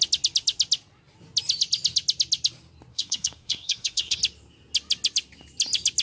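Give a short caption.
Plain prinia giving its dry 'klik klik' call.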